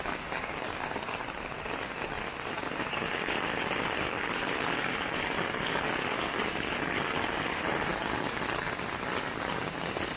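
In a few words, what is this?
rain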